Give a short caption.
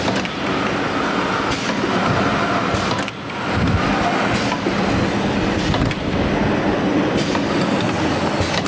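Semi-automatic rotary tube filling and sealing machine running.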